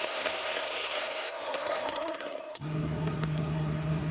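MIG welder arc crackling and hissing as a bead is run on a preheated cast iron anvil, breaking into short spurts before it stops abruptly about three seconds in. A low steady hum follows.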